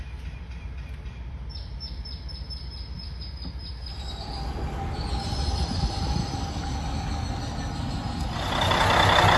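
A shrimp boat's diesel engine running with a steady low rumble. It grows louder in the second half, and a broad rushing noise joins it near the end.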